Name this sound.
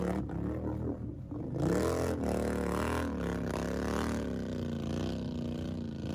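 ATV engine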